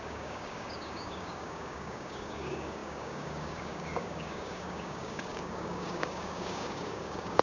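An insect buzzing close to the microphone over steady outdoor background noise, the buzz swelling and fading in the middle. Several sharp clicks come in the second half, the loudest a little before the end, and a few faint high chirps are heard early on.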